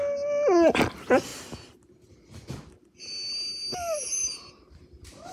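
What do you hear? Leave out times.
Husky whining and howling in protest at having just been bathed.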